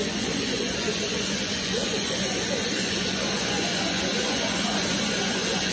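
Indian Railways sleeper coaches rolling slowly past along the platform: a steady hiss, with a steady low hum underneath.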